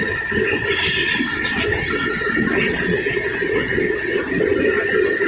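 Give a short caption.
Full-auto plastic-film facial tissue packing machine and its conveyors running.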